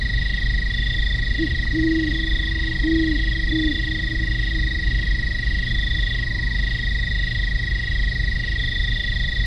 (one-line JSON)
{"title": "Commercial Township, NJ, USA - insects and owls", "date": "2016-10-18 02:30:00", "description": "Mild temperatures revitalize insect chatter as midnight great horned owls signify territories. An industrial sand plant drones discreetly in the distance.", "latitude": "39.33", "longitude": "-75.07", "altitude": "15", "timezone": "America/New_York"}